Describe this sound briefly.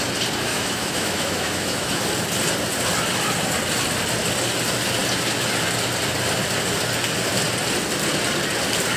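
Steady rain falling, a dense even hiss.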